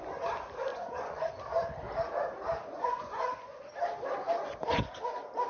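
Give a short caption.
A young dog yipping and whining over and over in short high notes, calling another dog to play.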